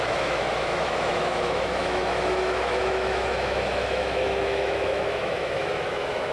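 Diesel passenger train running past and pulling away, a steady rumble of engine and wheels with a faint droning tone over it.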